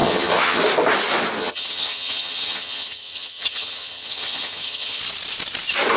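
Cloth rag damp with white spirit rubbing in strokes over the old finish of a bentwood bench's wooden seat and back, a scratchy swishing that drops away abruptly about two seconds in and picks up again near the end.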